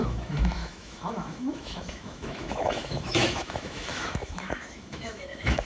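A dog making a few short, quiet vocal sounds, with faint voices in the background. There is a sharp click about three seconds in.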